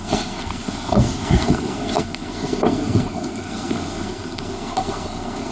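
A few sharp, scattered knocks and clicks, the loudest about a second in and just under three seconds in, over a faint steady hiss.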